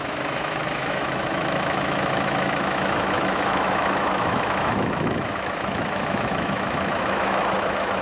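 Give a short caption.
New Holland 675E backhoe loader's diesel engine running, its revs rising and falling several times as the front loader bucket is raised and lowered.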